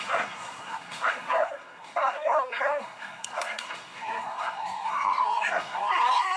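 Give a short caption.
A dog barking repeatedly in short, high yips, with calls coming on and off throughout.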